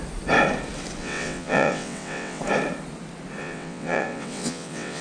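A man breathing hard, winded from exertion: four heavy breaths about a second apart.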